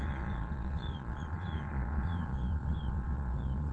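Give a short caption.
Outdoor field sound: wind rumbling on the microphone over a steady buzzing drone.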